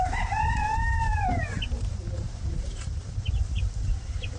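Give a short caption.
Chickens foraging, with scattered short chirps and clucks throughout.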